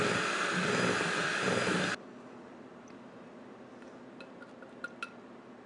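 Hamilton Beach handheld electric mixer running on a low setting, its beaters churning flour into a butter-and-sugar cookie dough in a glass bowl, then switched off suddenly about two seconds in. After that come a few light clinks against the glass bowl.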